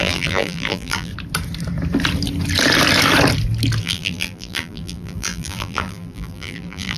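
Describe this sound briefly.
Soaked, mushy bar soap being lathered into thick wet foam: a dense run of small wet clicks and crackles.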